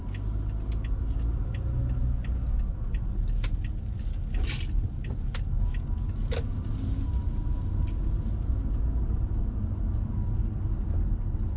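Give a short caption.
Car cabin noise while driving.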